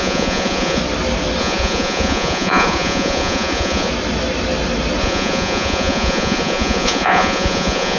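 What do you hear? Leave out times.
Glass measuring cup and bowl knocking and clinking as ingredients are tipped in.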